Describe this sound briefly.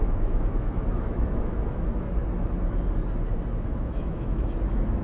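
Steady low rumble of vehicles driving, an engine-and-road drone with no distinct events.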